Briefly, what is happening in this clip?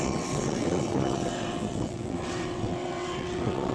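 Hurricane ultralight's engine and propeller droning overhead, the pitch drifting slowly up and down as the plane manoeuvres, with irregular gusts of noise over it.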